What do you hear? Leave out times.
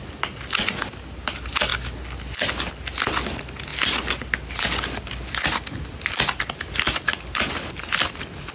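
Glossy blue slime being peeled out of the cells of a plastic honeycomb mould and stretched by hand.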